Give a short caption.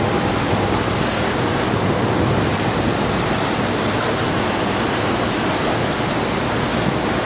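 Steady rushing noise of wind and rough sea, even and unbroken.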